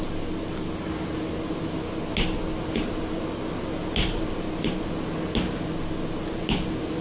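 Stylus tip tapping on a tablet's glass screen while handwriting: about seven sharp clicks at irregular intervals, over a faint steady hum.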